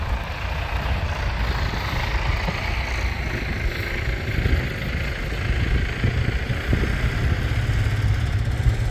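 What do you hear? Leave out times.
Snowplow truck's engine running as it approaches and passes.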